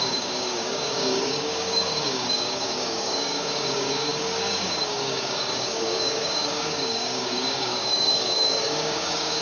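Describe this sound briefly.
Upright vacuum cleaner running steadily on carpet: a constant motor hum with a thin high whine, its lower pitch wavering a little as it is worked across the pile.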